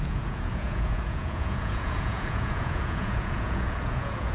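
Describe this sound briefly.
Steady road traffic noise with a continuous low engine rumble.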